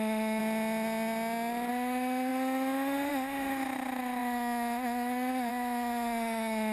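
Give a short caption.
Kawasaki ZX-10R's inline-four engine heard from on board at track speed.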